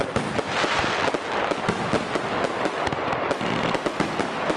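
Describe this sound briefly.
Fireworks display: a dense barrage of aerial shells and rising comets going off, with rapid, overlapping bangs and no let-up.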